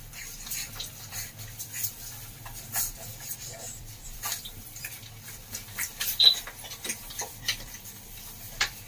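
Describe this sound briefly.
A litter of Doberman Pinscher puppies nursing: quiet, irregular suckling clicks and smacks, with a low steady hum underneath.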